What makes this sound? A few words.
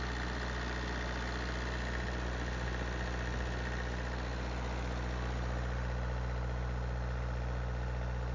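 diesel generator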